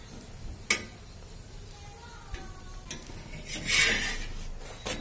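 Metal spatula on a tawa cooking a paratha: a sharp clink about half a second in, a short scrape around three and a half seconds in as it presses against the paratha and pan, and a light click near the end.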